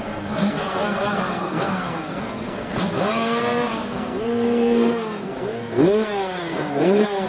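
Several motocross motorcycles racing, their engines revving up again and again in rising whines that fall back as the riders shift and ease off the throttle. The engines overlap at different pitches.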